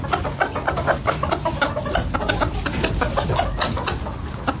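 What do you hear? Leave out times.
Chicken clucking.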